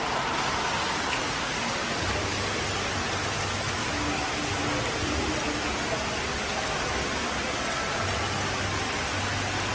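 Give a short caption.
Steady rush of water from small fountain jets spraying and splashing into a shallow indoor pool.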